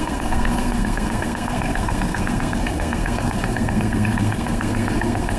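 Electric hair clippers running with their housing open, the small motor driving the ceramic cutting blade left and right as it trims forearm hair: a faint, steady buzz with a fast, even rattle.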